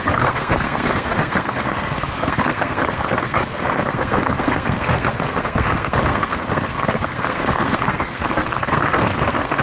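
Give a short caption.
Passenger train running along the track: a steady rush of wheel and rail noise mixed with wind over the microphone held out of the carriage window, with a few short sharp clicks.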